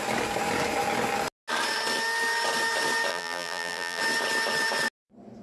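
Handheld electric mixer running, its twin wire beaters whisking creamed ghee and powdered sugar in a bowl: a steady motor whine with a whirring rattle. It breaks off briefly about one and a half seconds in, then cuts off suddenly about a second before the end.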